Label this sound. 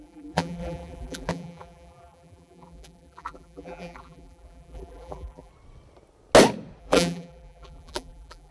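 shotgun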